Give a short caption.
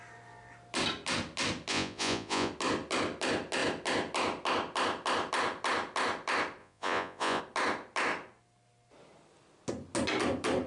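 Hammer driving copper boat nails through clinker planking into a wooden transom.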